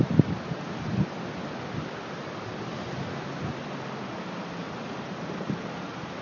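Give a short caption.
Steady outdoor background hiss.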